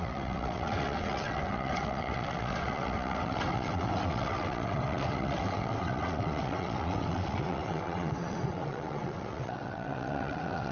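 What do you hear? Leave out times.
Articulated electric trams running over street track through a junction, the wheels clattering on the rails.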